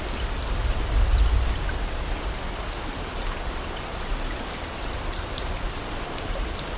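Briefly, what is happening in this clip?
Steady rain, an even hiss of drops.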